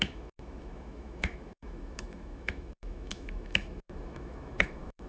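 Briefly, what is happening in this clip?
Diamond-painting drill pen pressing resin drills onto the sticky canvas.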